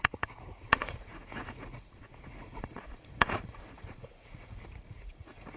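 A handful of sharp wet slaps and knocks as freshly caught small fish flap on a fishing net and are picked out of the mesh by hand: a quick cluster at the start, another about half a second in and a louder one about three seconds in, over a steady low rumble.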